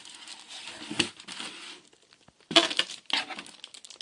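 Clear plastic packaging crinkling, with cardboard rustling, as a bagged figure is pulled out of a cardboard box. The handling noise comes in irregular bursts, with a short lull about two seconds in and the sharpest crinkles just after.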